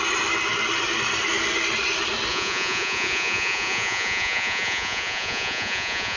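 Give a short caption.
N-scale model of the Russian M62 diesel locomotive running past, its DCC sound decoder playing diesel engine sound through a tiny speaker, mixed with the whir of the model's wheels on the track.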